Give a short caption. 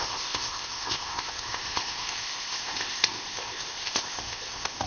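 Chicken pakoras deep-frying in hot oil in a steel kadai.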